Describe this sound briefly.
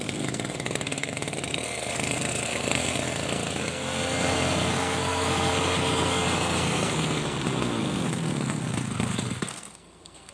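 Freshly started two-stroke brush cutter engine idling, its throttle blipped several times.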